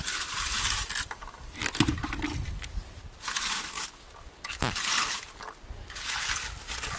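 A red plastic blueberry picker (berry rake) combing through low blueberry bushes: several separate rustling, scraping sweeps through leaves and twigs, each under a second long.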